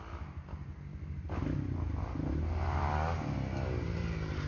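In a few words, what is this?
dirt bike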